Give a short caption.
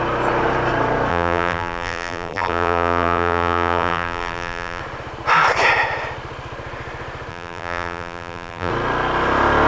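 Honda ADV scooter's single-cylinder engine working up a steep rocky climb, the revs rising and falling with the throttle.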